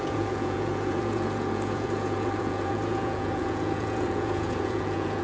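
Egg-soaked bread frying in a pan of melted butter, with a steady hum and fan noise from the cooktop beneath it.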